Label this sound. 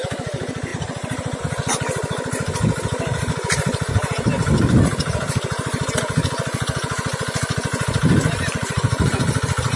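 rice transplanter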